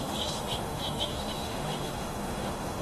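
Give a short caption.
Finches chirping at a seed feeder.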